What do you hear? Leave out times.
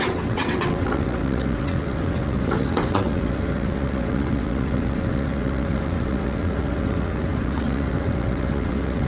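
Excavator diesel engine running steadily under load.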